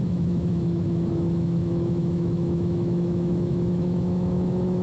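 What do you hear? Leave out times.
2006 Suzuki GSX-R1000's inline-four engine through a full carbon/titanium Yoshimura exhaust, heard from the rider's seat at a steady cruise with a constant rush of wind.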